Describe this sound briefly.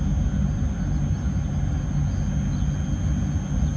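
JR Hokkaido 721-series electric multiple unit standing at the platform with its onboard equipment running: a steady low hum with a faint constant high-pitched whine.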